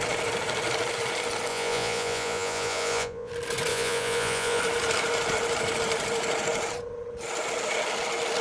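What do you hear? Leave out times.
Wood lathe running with a steady hum while a hand-held turning tool cuts into the spinning wood, scraping off shavings.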